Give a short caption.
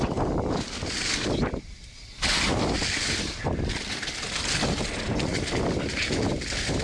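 Mountain bike riding down a trail of dry fallen leaves: the tyres rolling and rustling through the leaf litter, with wind buffeting the camera's microphone.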